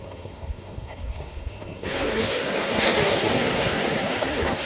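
Electric pressure washer running and spraying: a steady loud hiss with a motor hum starts about two seconds in and cuts off suddenly near the end, as the trigger is pulled and released.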